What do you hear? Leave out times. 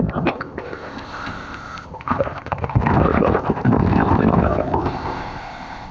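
Scuba diver breathing through a regulator underwater.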